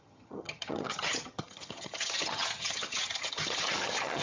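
Foil wrapper of a 2017-18 Prizm basketball card pack crinkling and tearing as it is handled and ripped open, a dense crackle that builds in the second half.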